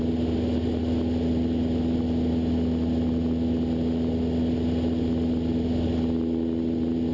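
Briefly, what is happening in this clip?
Cessna 172SP's four-cylinder Lycoming engine and two-blade propeller running steadily in cruise flight: a loud, even drone with a strong steady low tone.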